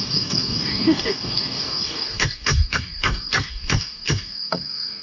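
Crickets chirping in a steady high trill, with a run of about eight sharp knocks, roughly three a second, around the middle.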